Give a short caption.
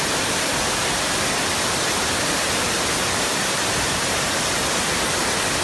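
Steady, loud rushing roar of an Ilyushin Il-76 transport aircraft in flight, a constant wash of engine and airflow noise that does not rise or fall.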